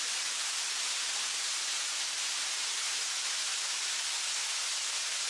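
Small waterfall pouring into a shallow rock pool: a steady rushing hiss of falling water.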